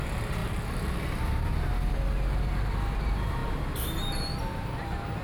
Sec., Zhongshan Rd., 宜蘭市中山里 - walking on the Road
Various shops voices, Traffic Sound, walking on the Road
Sony PCM D50+ Soundman OKM II